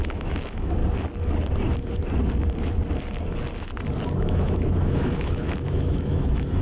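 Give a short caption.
Engine and road rumble heard from inside a moving passenger bus, the engine note shifting lower and higher a few times as the bus changes speed.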